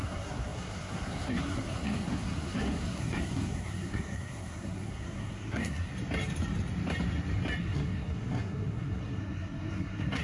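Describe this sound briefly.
Diesel locomotive passing under power.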